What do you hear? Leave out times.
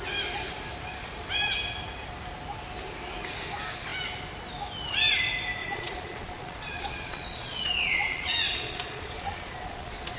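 Forest birds calling over and over.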